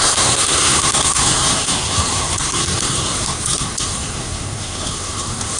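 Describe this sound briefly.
Model train running along its track past the microphone: a faint rattle of wheels clicking over the rail joints with running noise.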